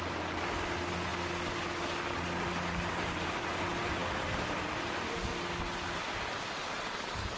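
Steady rushing of wind over the microphone and skis sliding on packed snow during a slow downhill run, with a faint low hum underneath that drops away about two-thirds of the way through.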